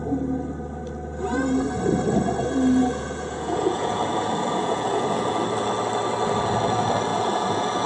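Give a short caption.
Atlantis tourist submarine's electric thrusters heard underwater.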